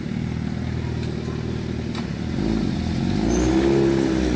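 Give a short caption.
Engine of a large custom four-wheeled quad bike revved repeatedly at low speed, its pitch swinging up and falling back several times between steady running.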